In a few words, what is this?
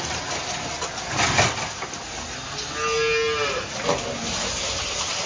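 calf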